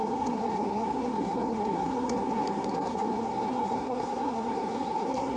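Electric hot-air popcorn popper running, its fan blowing with a steady hum. A few kernels pop in sharp clicks now and then as the corn begins to burst.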